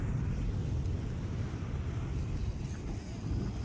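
Surf breaking and washing over jetty rocks, with heavy wind noise buffeting the microphone.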